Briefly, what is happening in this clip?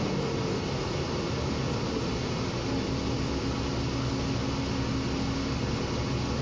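Cabin sound of a New Flyer D40LF city bus under way, its Cummins ISL inline-six diesel and Voith D864.3E automatic transmission running.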